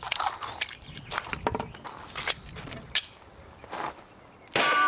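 Metallic clicks and knocks of a Glock pistol being worked by hand, a stoppage from mixed junk 9mm ammunition being cleared. About four and a half seconds in comes a sudden loud bang followed by a ringing steel target.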